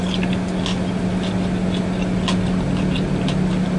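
Chewing a mouthful of dumpling, with small wet mouth clicks, over a steady low hum inside a parked car.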